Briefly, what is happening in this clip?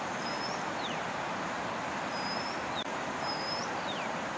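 Steady rush of a shallow river running over rocks.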